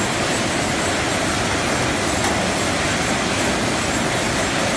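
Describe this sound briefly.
Poultry processing line running: the overhead shackle conveyor and rotary carousel machines make a loud, steady mechanical din.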